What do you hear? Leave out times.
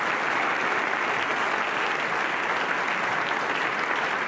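Sustained applause from a large audience in a parliamentary chamber, steady and dense throughout.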